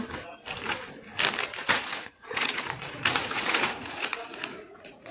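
Crinkling plastic Lay's potato-chip packet being handled as chips are taken out, in two bursts of rustling.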